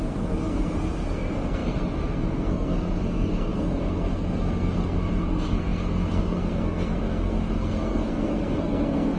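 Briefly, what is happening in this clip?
Tokyo Metro 02 series subway car running on the Marunouchi Line, heard from inside the car.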